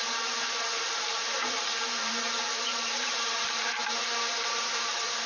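A steady buzzing background hum, with a few light clicks and taps from a plastic tube and a wooden skewer being handled against a jar lid, the loudest a close pair about three and a half seconds in.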